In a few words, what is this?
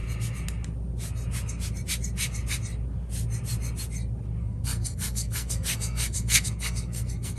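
air blower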